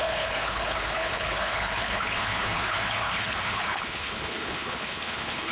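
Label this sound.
stream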